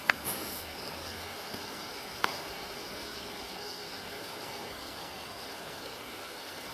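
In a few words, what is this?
bird flock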